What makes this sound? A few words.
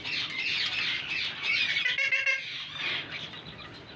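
parakeet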